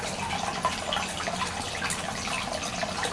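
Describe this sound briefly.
Water running steadily and splashing into water, with many small drips and splashes.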